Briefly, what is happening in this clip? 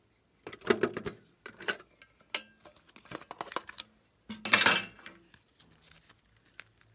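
Hands handling plastic cosmetic cases and lipstick tubes, with scattered clicks and taps of hard plastic. Later come short bursts of rustling and crinkling as a plastic bag of slime is opened.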